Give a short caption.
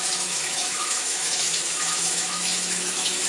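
Shower running.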